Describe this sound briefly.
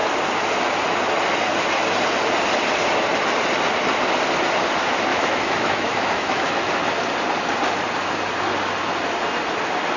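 Electric train running along the tracks: a steady rumble of wheels on rails.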